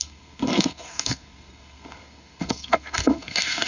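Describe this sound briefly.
Paper wrapping being torn open by its pull tab and crinkled off a white plastic watch case.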